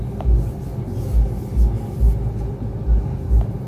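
Low rumble inside a car waiting in traffic, with a regular deep thud a little more than twice a second.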